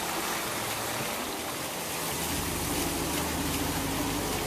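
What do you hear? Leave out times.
Small garden fountain's water jets splashing in a steady rush.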